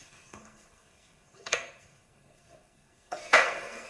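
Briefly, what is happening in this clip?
Metal kitchenware clattering on a counter.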